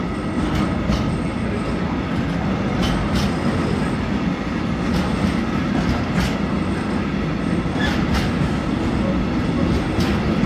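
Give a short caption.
Electric train moving through the station.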